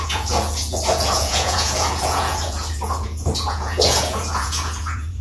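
Water splashing and sloshing in a bathtub as a doll's head and hair are dunked and swished through it. The splashing dies down about four and a half seconds in as the doll is lifted out.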